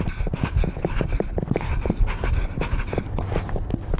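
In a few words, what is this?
animal panting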